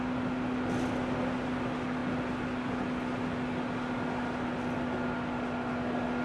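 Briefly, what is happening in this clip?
Running sound of a JR 205-series electric train heard inside the motor car: the externally fan-cooled MT61 traction motors and gearing hum at one steady pitch over the rumble of wheels on rail, the train holding a steady speed.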